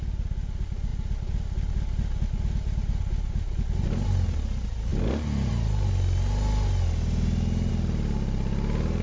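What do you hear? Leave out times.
Motorcycle engine running with a rapid, even beat.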